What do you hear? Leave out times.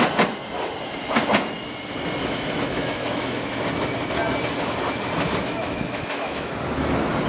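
Melbourne Metro X'Trapolis electric suburban trains moving through a station.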